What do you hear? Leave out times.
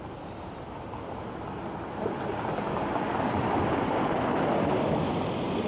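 City street traffic: a steady wash of vehicle noise.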